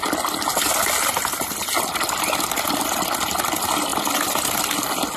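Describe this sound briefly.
Tap water pouring in a steady stream into a plastic basin of water.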